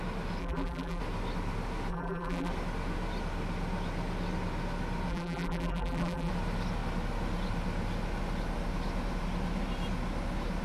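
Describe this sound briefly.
A large engine running steadily at an even speed, a low continuous drone with no change in revs.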